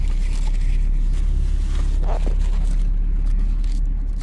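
Steady low hum inside a car cabin, with scattered rustling and handling noise from a hand moving right at the phone's microphone.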